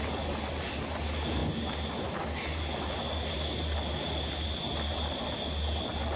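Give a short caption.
Passenger train running at speed through a rock tunnel, heard from the carriage doorway: a loud, steady rumble of wheels on rail, echoing off the tunnel walls.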